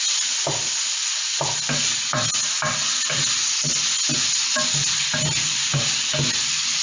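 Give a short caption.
Food sizzling in a frying pan with a steady hiss.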